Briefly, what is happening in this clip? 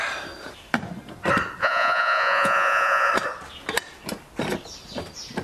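A rooster crows in two parts.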